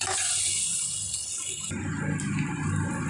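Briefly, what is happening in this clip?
Onion-tomato masala sizzling as it fries in a steel pan, a steady hiss.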